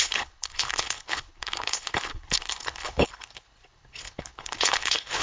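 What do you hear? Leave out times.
Hands squishing and kneading an ultra-thick slime packed with jumbo beads: a run of uneven crackles and squelching pops.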